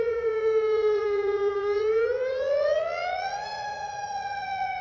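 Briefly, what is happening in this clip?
AHAB tsunami warning siren, a tower of stacked disc-shaped horns, sounding its wailing alert tone for a tsunami evacuation, here as a test.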